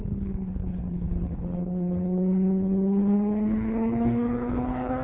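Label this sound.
motorcycle engine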